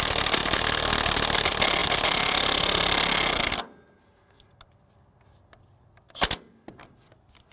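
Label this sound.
impact wrench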